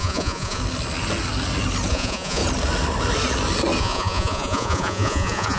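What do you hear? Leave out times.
Panel truck on a rough trail.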